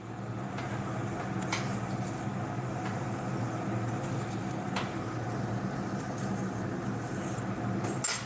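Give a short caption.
Coal forge's air blower humming steadily while iron is heated in the fire, with four sharp metallic clinks of tongs and workpiece against the forge, the first and last the loudest.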